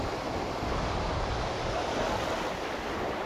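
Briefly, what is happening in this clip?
Sea surf breaking and washing across a flat rock ledge in a steady rush, with wind buffeting the microphone.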